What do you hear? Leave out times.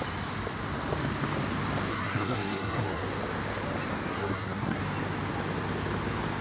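Steady road traffic noise from a busy street, with a low steady engine hum underneath.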